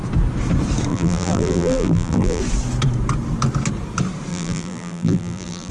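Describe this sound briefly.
Cabin noise of a moving MG ZS with its 1.0-litre turbo three-cylinder petrol engine: a low steady rumble of engine and road, broken by scattered clicks and knocks.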